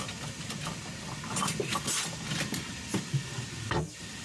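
Kitchen utensils clinking and knocking as a spoon is fetched: several separate clicks, with a louder knock near the end, over a steady low hum.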